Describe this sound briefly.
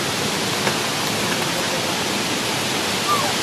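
Steady, even outdoor background hiss.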